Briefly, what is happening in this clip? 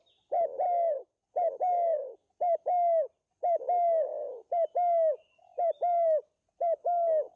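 Spotted dove (terkukur) cooing.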